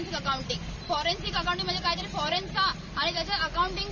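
A young woman speaking rapidly and emphatically, over a steady low background hum.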